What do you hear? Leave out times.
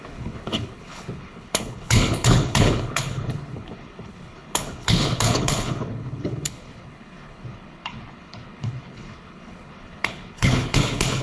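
A hammer striking a hand impact screwdriver to break loose the Phillips screws holding the magneto stator on a snowmobile engine. The blows come in three quick bursts of several sharp metallic strikes each, with faint tool-handling noise between.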